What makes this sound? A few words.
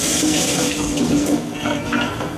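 faucet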